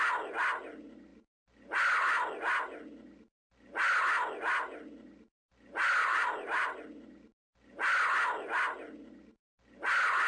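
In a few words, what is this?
panther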